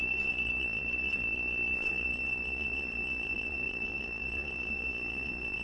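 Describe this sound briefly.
Digitech QM1561 clamp meter's continuity beeper.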